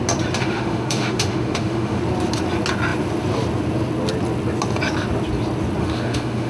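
A spatula scraping and tapping in a frying pan as halibut cubes in cream sauce are served out: scattered small clicks and scrapes over a steady low kitchen hum.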